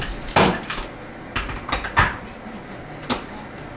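A handful of sharp clicks and knocks spread over a few seconds: the parts of a food chopper being fitted and snapped together.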